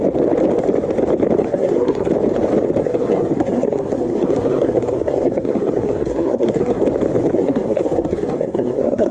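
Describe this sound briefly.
Gravel bike's tyres rolling fast over a loose stony track: a steady, rough, continuous rolling noise with the bike shaken by the surface.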